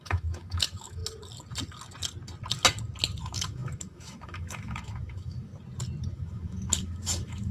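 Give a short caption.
Close-miked eating sounds of someone chewing rice and mutton curry eaten by hand: wet chewing with many sharp clicks and smacks at irregular intervals.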